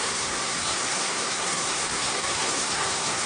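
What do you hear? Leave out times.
Rain falling steadily, an even unbroken hiss.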